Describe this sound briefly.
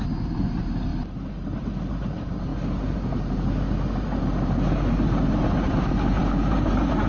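A steady engine-like running sound that goes with the radio-controlled bulldozer and pickup.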